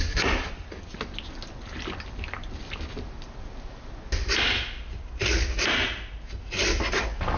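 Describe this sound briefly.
A kitchen knife slicing through raw lotus root onto a wooden cutting board.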